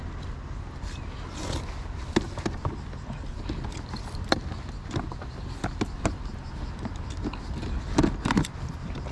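Scattered knocks and plastic clatter from a small cooler box as a large fish is forced inside and the lid is pushed down on it, with a louder run of knocks near the end. A steady low rumble lies underneath.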